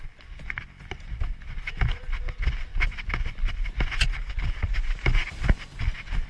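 Running footsteps on pavement picked up by a body-worn action camera: a quick run of footfall knocks over a low rumble from the jolting camera, getting louder about one and a half seconds in.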